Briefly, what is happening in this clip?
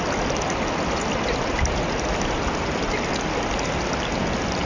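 A mountain stream running faintly and steadily.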